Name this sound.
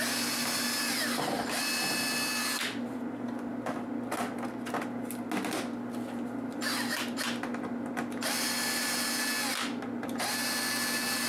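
electric screwdriver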